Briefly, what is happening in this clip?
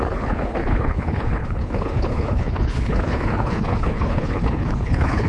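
Wind buffeting the microphone of a mountain bike's action camera, mixed with tyres rolling over a dusty, stony trail and many small rattles and knocks from the bike over the bumps.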